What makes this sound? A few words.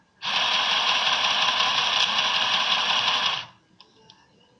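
sewing machine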